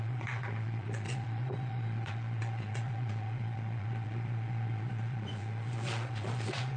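Scattered light clicks and taps from hard plastic baby-swing parts being handled, with a few louder ones near the end, over a steady low hum.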